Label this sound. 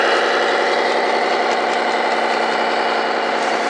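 RC truck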